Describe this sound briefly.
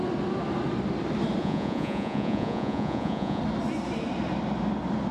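Lisbon Metro electric train pulling out of an underground station.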